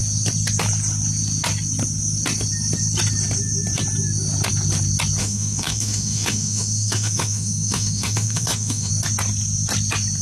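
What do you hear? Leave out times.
Hand hoes chopping into grassy soil.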